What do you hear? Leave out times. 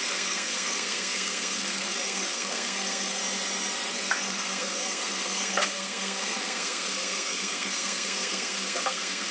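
Steady rushing air noise of a running motor with a low hum, over which come about a dozen sharp, scattered clicks of grooming scissors and a comb being worked through a rabbit's coat.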